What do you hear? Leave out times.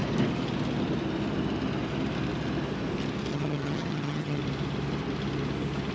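Diesel engine of a compact track loader running steadily under load while its grapple grabs and shoves felled trees, with wood cracking and splintering in a few sharp snaps.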